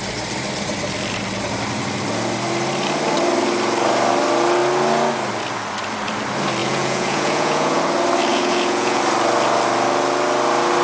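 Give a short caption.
A 1971 Plymouth Satellite's 360 V8, heard from inside the cabin, pulling away from a stop.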